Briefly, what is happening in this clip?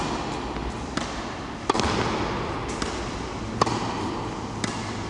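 Tennis ball hit back and forth in a rally with rackets.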